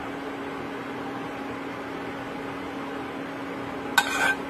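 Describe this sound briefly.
A metal spoon clinking and scraping against a frying pan and a plate as sauce is spooned out, in three bursts of quick ringing clinks, over a steady low hum.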